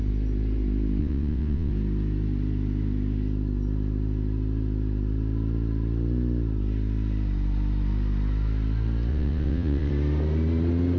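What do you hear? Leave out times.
2010 Kawasaki Z750's inline-four engine through an Akrapovic exhaust with the dB killer removed, under way.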